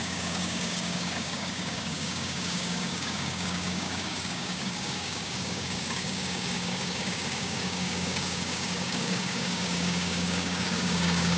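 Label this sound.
combine harvester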